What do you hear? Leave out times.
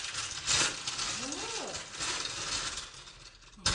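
Plastic packaging crinkling and rustling as a soft item is pulled out and unwrapped, with a few sharp crackles.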